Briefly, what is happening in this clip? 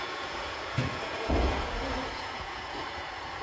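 A few dull thumps.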